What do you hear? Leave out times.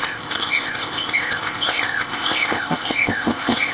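A radish pulled by hand from loose garden soil: leaves rustling and roots tearing.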